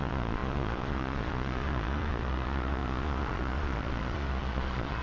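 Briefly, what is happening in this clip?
City road traffic heard from a moving scooter: steady engine and road rumble, with several short vehicle horn toots from nearby traffic.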